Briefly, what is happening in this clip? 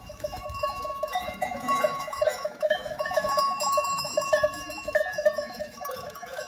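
Bells on a herd of mostly Kilis goats clanking and jangling continuously as the animals crowd and jostle together, many small ringing strikes overlapping without a steady rhythm.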